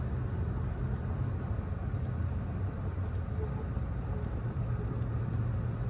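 McLaren 720S driving on a wet road, heard from inside the cabin: a steady low engine drone mixed with road noise.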